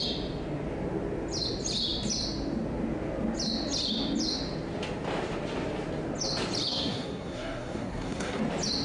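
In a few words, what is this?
bird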